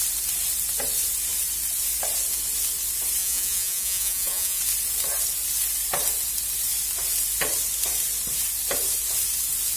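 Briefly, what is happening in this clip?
Sliced onions sizzling steadily in hot oil in a frying pan.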